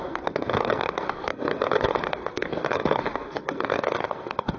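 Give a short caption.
Star mine fireworks: a dense, continuous barrage of aerial shell bursts and crackling.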